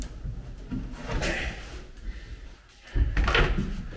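Knocks and bumps from a person moving around inside a fiberglass boat's cabin, starting about three seconds in after a quiet start.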